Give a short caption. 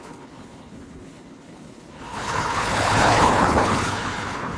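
A car passing close by.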